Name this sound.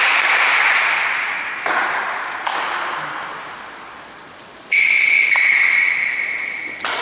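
table tennis ball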